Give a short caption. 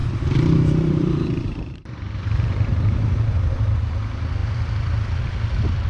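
Motorcycle engine running steadily while riding.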